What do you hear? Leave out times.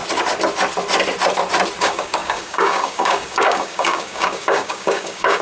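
Irregular light clicks, taps and scrapes of hand work as a wired receptacle is pushed back into a metal wall electrical box and fastened there.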